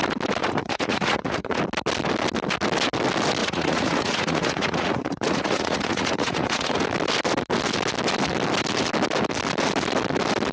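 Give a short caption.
1934 English Electric Blackpool boat tram running along the street, a steady loud rolling noise with wind buffeting the microphone on the open car.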